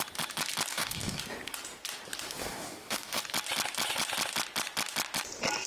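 Footsteps crunching through twigs and undergrowth, with irregular crackles and gear rattling. Near the end a Polarstar HPA airsoft rifle starts firing a fast, even string of sharp shots.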